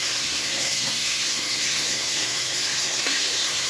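Kitchen sink tap running steadily while a bowl is rinsed under it.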